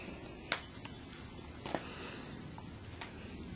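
A few faint, short clicks and taps, the sharpest about half a second in, as toys and cardboard packaging are handled on the carpet. Between them there is only quiet room tone.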